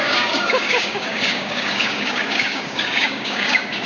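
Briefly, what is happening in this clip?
Water rushing over rocks in a penguin enclosure, a steady loud splashing, with faint voices in the background.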